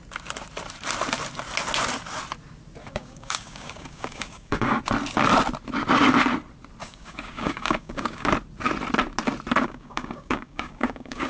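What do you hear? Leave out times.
Clear plastic cookie packaging crinkling and rustling as it is handled and opened, in several longer stretches, with many sharp clicks and taps as the ring cookies are picked out and set down on a plastic plate.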